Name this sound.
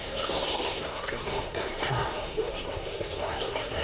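running water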